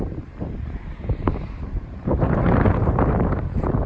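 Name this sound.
wind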